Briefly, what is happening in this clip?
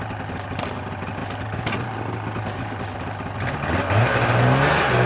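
Snowmobile engines running after a cold start.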